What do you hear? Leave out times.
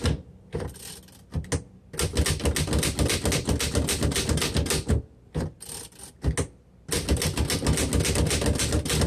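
A 1924 Royal 10 manual upright typewriter being typed on, its keys and type bars clacking rapidly.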